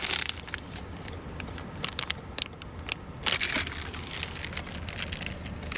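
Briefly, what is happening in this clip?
Wrapper and plastic bag crinkling in the hands, in irregular crackly bursts, over the steady low hum of a car cabin.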